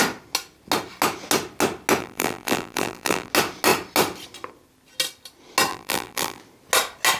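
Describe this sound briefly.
Hand hammer striking a hot, thin steel hinge strap on an anvil, rolling the hinge eye and closing it around a pin.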